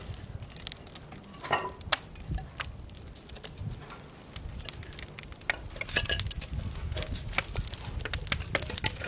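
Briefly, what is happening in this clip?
Wood fire burning inside an anagama kiln's firebox, crackling and popping over a low steady rumble.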